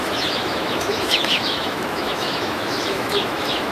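Small birds chirping: many short, quick, downward-sliding calls, scattered throughout, over a steady background hiss.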